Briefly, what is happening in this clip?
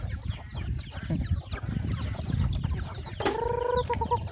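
Chickens calling.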